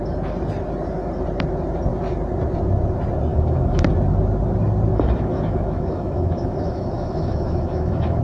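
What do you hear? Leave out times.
Interior noise of a moving bus.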